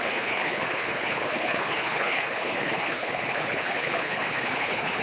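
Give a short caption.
Heavy tropical rain pouring onto a flooded street and metal roofs: a steady, dense hiss of falling water with runoff splashing from the eaves.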